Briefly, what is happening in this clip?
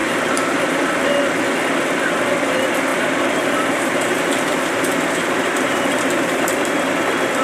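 A steady, even mechanical-sounding noise at a constant level, with a few faint ticks.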